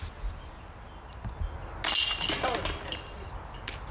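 Glass shattering, a sudden crash about halfway through that dies away over about a second.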